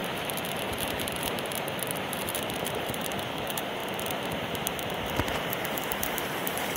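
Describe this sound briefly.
Small fire crackling with fine, rapid ticks over a steady rush of flowing river water.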